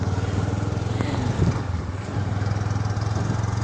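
Small motorcycle engine running steadily under way, heard from on the bike as a fast, even pulsing hum, with a hiss of wind and wet road under it.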